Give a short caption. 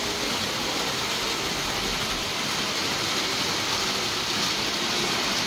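Märklin model trains running on the layout: a steady whir of motors and wheels rolling on metal track.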